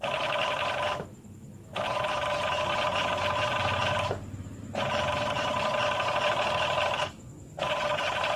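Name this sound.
sewing machine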